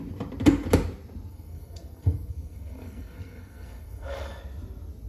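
Oil heating in an aluminium kadai on a gas burner: a few light ticks and clicks, two close together about a second in and another after two seconds, over a low steady hum.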